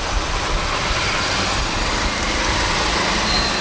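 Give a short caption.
Steady roadside traffic noise: a continuous rumble of passing vehicles.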